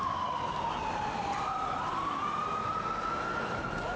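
Emergency vehicle siren wailing: its pitch slides slowly down for about two seconds, then jumps up and climbs slowly back.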